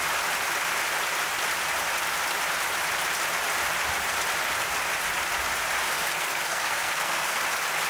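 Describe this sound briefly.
Torrential rain from a sudden cloudburst pouring down, a dense, steady hiss, with low rumbles now and then.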